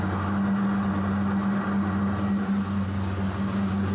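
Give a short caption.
Light aircraft's engine and propeller droning steadily in level flight, heard from inside the cabin: a deep, even hum with a strong low tone and rushing noise above it.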